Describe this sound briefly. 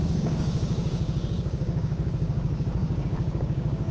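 Motorcycle riding along the road, its engine running under a continuous low rumble of road and wind noise.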